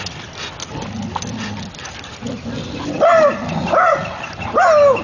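Dogs at play over a rope tug toy; about three seconds in, a dog gives three high yelping barks, each rising sharply and then dropping in pitch, under a second apart.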